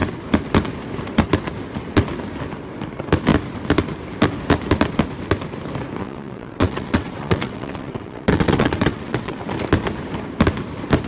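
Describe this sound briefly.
Aerial fireworks shells bursting in rapid succession.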